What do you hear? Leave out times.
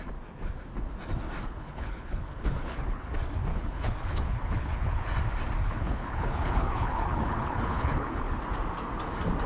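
A runner's footsteps on a wet street, as short irregular clicks over a steady low rumble.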